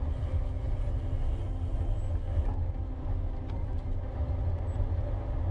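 Wind buffeting the microphone as a rumble, with steady tyre hum from a Canyon Grail gravel bike rolling along at riding speed.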